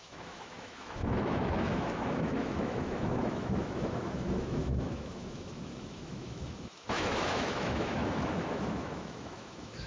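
Thunderstorm: two thunderclaps about six seconds apart, each starting suddenly and rolling on as a long rumble, over steady rain.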